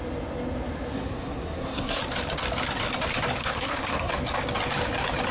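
Wire whisk beating heavy cream in a stainless steel bowl: a rapid run of light metallic clicks and swishes starting about one and a half seconds in, over a faint steady hum.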